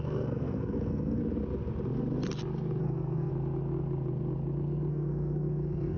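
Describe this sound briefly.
2018 KTM 250 XC two-stroke dirt-bike engine running under way, its revs rising and falling with the throttle.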